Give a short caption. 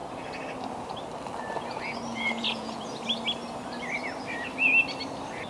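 A few sharp clicks.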